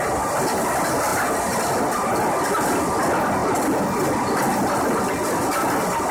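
Lumber transfer chains at a planer infeed running, with boards clattering and knocking as they ride the chains: a steady, dense mechanical clatter.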